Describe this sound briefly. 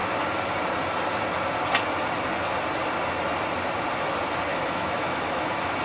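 Steady in-flight noise inside a jet aircraft: an even roar of engines and rushing air.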